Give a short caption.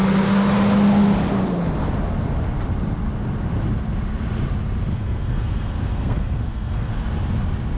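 Trike riding along a paved road: steady wind and road rumble.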